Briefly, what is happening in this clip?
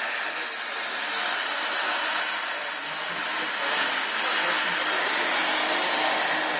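Hydraulic pump and moving mechanisms of a radio-controlled Liebherr 956 model excavator running steadily as it digs and swings its bucket: a continuous mechanical whir whose level rises and falls a little as it works.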